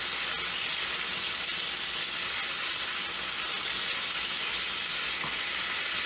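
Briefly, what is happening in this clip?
Diced pork sizzling steadily as it fries in a pan and is turned with a wooden spatula.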